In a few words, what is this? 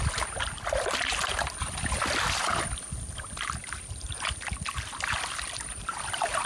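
water splashing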